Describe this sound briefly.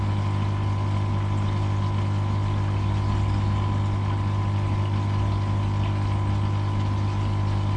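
Aquarium filter pump humming steadily, with water running and bubbling.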